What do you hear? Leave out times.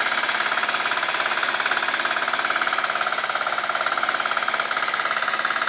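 Hand tractor's small single-cylinder engine running steadily under load with a fast, hard knocking beat as its rotary tiller churns through stubble-covered soil.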